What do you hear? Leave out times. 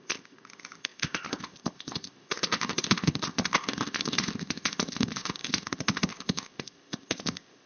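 Typing on a computer keyboard: scattered keystrokes.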